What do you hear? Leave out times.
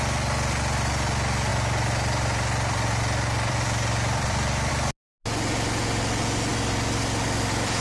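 Small single-cylinder petrol engine converted to run on LPG, running steadily while driving a mini paddy huller.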